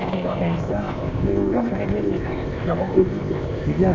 Tréméloir, France - air show
On a sunday at the Air-show, walking through the crowd. Bretiling planes and other old flying machines sounds coming in and out.